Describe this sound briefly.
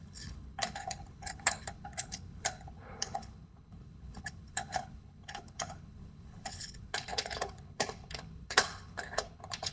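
Hands handling light-fixture parts.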